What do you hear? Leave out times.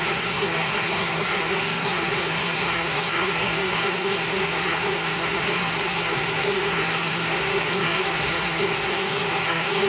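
Ender 3 S1 3D printer's hotend heat-sink fan whirring steadily with a constant hum.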